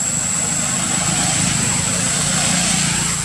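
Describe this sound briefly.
An engine running steadily in the background.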